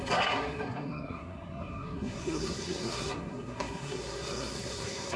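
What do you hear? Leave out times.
2015 CAT EC25N2 electric forklift backing up.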